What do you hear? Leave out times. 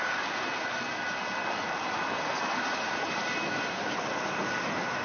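SITEUR light rail train passing at close range.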